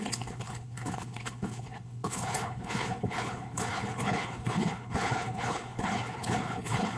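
Metal utensil stirring dry flour mix in a large glass mixing bowl, scraping and clinking irregularly against the glass.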